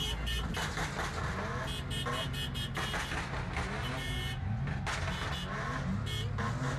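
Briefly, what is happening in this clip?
Loud, slow-moving car traffic: engines running, with car horns honking in short repeated toots.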